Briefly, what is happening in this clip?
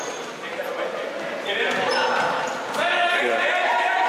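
Indoor basketball game: the ball bouncing on a hardwood court amid sneaker squeaks, with players and spectators calling and talking throughout, all echoing in the gym.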